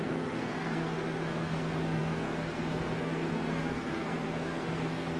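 Steady mechanical hum: a low, unchanging tone under a constant hiss, like a running motor or fan.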